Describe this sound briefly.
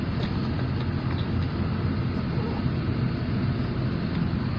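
A steady low rumble or hum.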